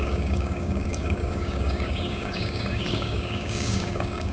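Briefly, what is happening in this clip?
Outdoor ambience on open water: a low wind rumble on the microphone with faint, scattered chirps, broken by a few sharp knocks.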